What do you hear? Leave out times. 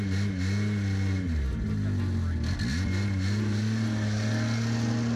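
Bearcat snowmobile engine running loudly.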